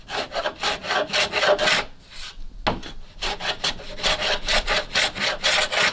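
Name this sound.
hand plane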